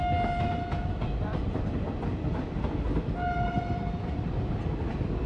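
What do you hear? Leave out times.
Train running on the rails, heard close from an open coach door: a steady loud rumble of wheels with clicks from the rail joints, and two short locomotive horn blasts.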